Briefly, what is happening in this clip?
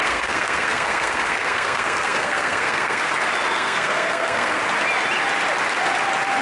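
Sustained audience applause, easing off a little as it goes on.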